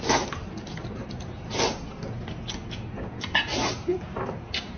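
Wide noodles in broth being slurped from a bowl: three long, noisy slurps about two seconds apart, with light clicks in between.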